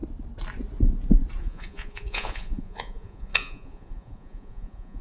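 Footsteps crunching over debris on a littered floor: a few crunches, then a sharp clink about three seconds in.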